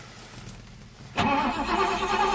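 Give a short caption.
A Rover P6's engine being cranked over on the starter motor: a few light clicks.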